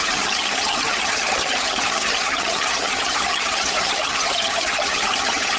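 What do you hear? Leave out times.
Small tiered cement tabletop fountain running, water trickling steadily from pot to pot into the basin.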